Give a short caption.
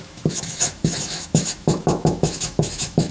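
Marker pen writing on flip-chart paper.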